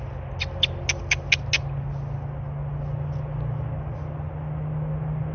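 Six sharp, squeaky clicks in quick succession, about five a second, then a few fainter ones, over a steady low rumble.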